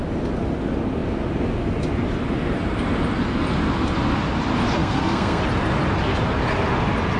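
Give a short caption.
Steady rumble of a bicycle ride through city traffic: tyre, wind and traffic noise, broken by a few sharp knocks and rattles.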